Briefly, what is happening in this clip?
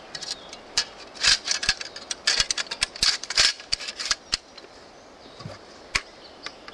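Clicks and clacks of a CZW 556 rifle's parts being handled and fitted together by hand during reassembly, coming in clusters, with birds chirping faintly behind.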